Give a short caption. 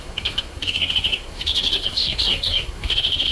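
A small songbird singing in two bouts of quick trilled phrases, each phrase a fast run of high notes.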